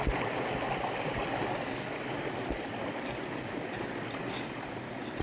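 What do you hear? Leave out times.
Shallow creek water running over flat rock ledges and small riffles.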